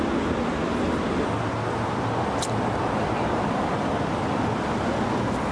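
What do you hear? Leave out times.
Heavy city street traffic: a dense, loud rush of passing vehicles.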